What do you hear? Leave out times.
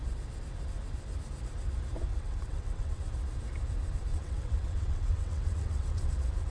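Graphite pencil shading on sketchbook paper: the side of the lead rubs across the page to lay down an even patch of flat tone. The rubbing is faint and continuous.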